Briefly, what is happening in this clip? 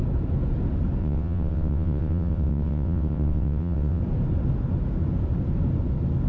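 Steady low rumble of a car's road and engine noise, heard inside the cabin while driving at highway speed on a wet road.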